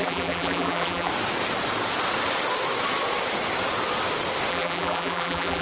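Steady rush of wind over the microphone and the running rumble of the Expedition Everest roller coaster train on its track at speed.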